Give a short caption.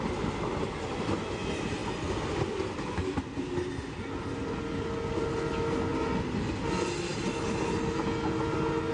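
Indian Railways passenger coaches rolling past at close range, their wheels clacking over the rail joints in a steady loud rumble.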